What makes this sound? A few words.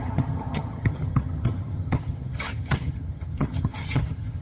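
impacts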